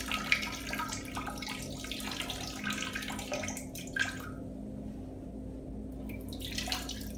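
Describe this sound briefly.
A person urinating.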